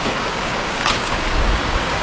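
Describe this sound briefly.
Water running in a small stone-lined channel.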